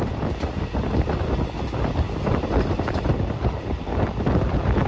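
Passenger train running: a steady rumble from the carriage, with wind buffeting the microphone.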